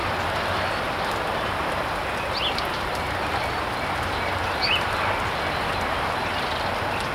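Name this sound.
rain and bird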